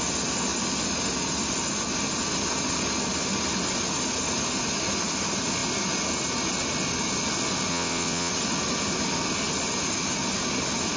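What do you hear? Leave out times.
Cessna Citation Sovereign business jet's Pratt & Whitney Canada PW306C turbofans running steadily at ground idle, a constant rush with a steady high whine.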